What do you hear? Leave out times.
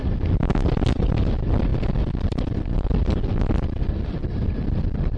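Heavy wind buffeting the microphone while riding a bike.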